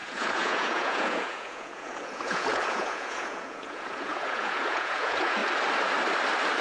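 Small waves washing onto a sandy beach, a hiss of surf that swells and ebbs: surges about half a second in and about two and a half seconds in, then a longer build near the end.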